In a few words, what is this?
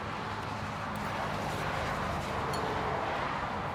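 car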